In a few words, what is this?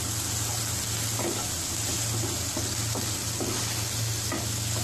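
frying food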